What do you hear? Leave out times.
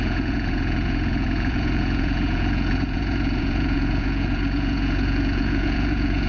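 1930 Terrot 350 HST's single-cylinder engine running steadily under racing load, heard from the bike itself.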